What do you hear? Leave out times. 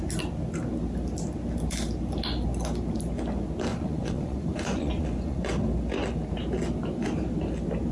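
Close-mouthed chewing of crunchy air-fried pig's ear, faint, with irregular sharp crackles of the crisp skin breaking between the teeth.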